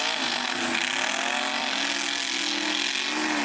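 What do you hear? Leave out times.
Mud-bogging 4x4 truck's engine revving hard at high rpm as it powers through a mud pit, its pitch wavering up and down with the throttle, over a loud hiss of spinning tyres and flung mud.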